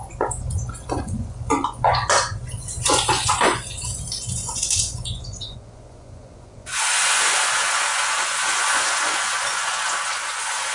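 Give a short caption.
Rohu fish frying in hot oil in a kadhai.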